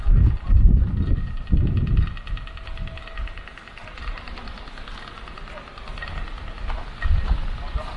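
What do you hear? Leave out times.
Street ambience picked up by a camera carried on foot along a snowy street: irregular low rumbling thuds on the microphone, with a faint steady city hum above them.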